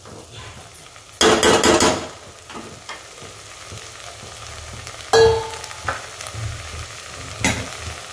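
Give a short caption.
Sweet corn, tomato and onion frying in a steel pot with a steady soft sizzle.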